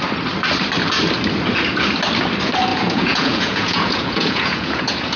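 Hailstones striking hard surfaces in a hail storm: irregular sharp cracks and taps, about two a second, over a steady hiss.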